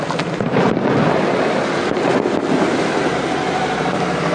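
Fireworks shells bursting overhead: a quick cluster of sharp bangs about half a second in, and another cluster of three about two seconds in, over a steady background noise.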